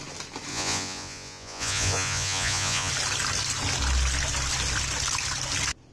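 Tap water running in a steady stream onto poha (flattened rice) in a stainless steel mesh strainer while a hand rubs the flakes to wash them; it starts abruptly about one and a half seconds in and cuts off suddenly near the end. Before it, dry poha flakes rustle as they are poured from a plastic packet into the strainer.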